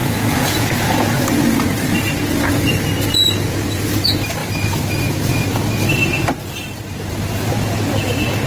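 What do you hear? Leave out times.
A steady low mechanical hum, like a running engine, that starts abruptly. Occasional clicks and knocks of dashboard plastic being handled sound over it.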